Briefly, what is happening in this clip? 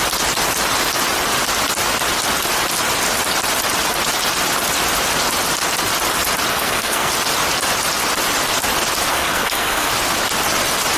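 Steady rain, a continuous even hiss with scattered sharp ticks of single drops.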